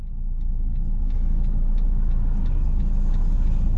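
Steady low hum of a stationary car's idling engine heard inside the cabin, with faint, even ticking of the hazard-light flasher relay about three times a second.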